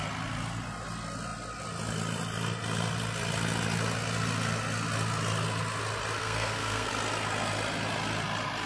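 Mahindra Arjun 555 tractor's four-cylinder diesel engine running steadily under load as it hauls a trolley heaped with soil. The engine note grows louder about one and a half seconds in as the tractor comes close.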